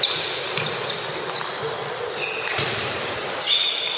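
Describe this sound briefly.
Table tennis balls clicking off paddles and tables at several tables in a gymnasium, with sneakers squeaking on the wooden floor and a steady murmur of voices echoing in the hall.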